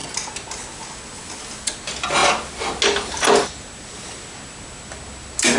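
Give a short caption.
A few light clicks and knocks.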